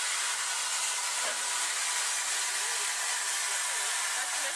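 Small steam tank locomotive standing still and blowing off steam: a loud, steady hiss.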